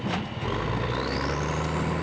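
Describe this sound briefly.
Lifted monster truck's engine running and revving under load as it climbs onto a junked car.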